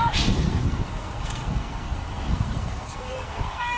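Wind rumbling on the microphone, with the soft hoofbeats of a pony trotting on a sand arena. Short warbling chirps sound at the start and again near the end.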